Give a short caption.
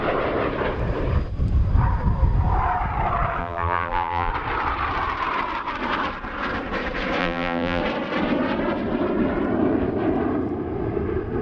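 BAE Hawk Mk.51A jet trainer's Rolls-Royce Turbomeca Adour turbofan running hard on a display pass, a continuous jet noise.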